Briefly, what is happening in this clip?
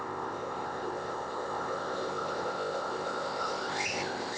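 Oneida Dust Gorilla Pro 5 horsepower cyclone dust collector starting up: the motor and the rush of air through the spiral ductwork grow steadily louder as it comes up to speed.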